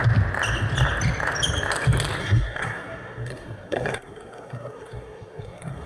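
Table tennis rally: the celluloid-type ball clicking quickly off bats and table, with players' footsteps thudding on the court floor, ending about two and a half seconds in. A single ball bounce follows about a second later.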